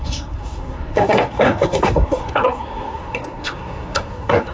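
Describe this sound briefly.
Roof tiles clinking and knocking against each other as they are handled and set into place on the roof. The clinks come in several short irregular clusters with quieter gaps between them.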